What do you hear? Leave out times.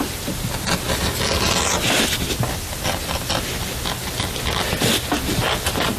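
C.S. Osborne No. 133 Western edger shaving the outer edge of a leather knife sheath: a series of short, faint, irregular scraping strokes as thin strips of leather peel away.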